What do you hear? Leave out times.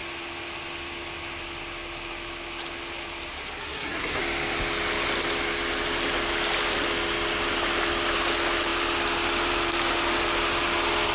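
A vehicle engine running with a steady hum.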